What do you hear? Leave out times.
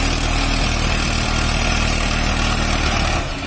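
Mahindra Arjun Ultra-1 555 DI tractor's four-cylinder diesel engine running steadily as the tractor drives through deep mud.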